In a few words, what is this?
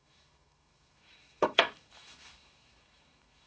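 hand rubbing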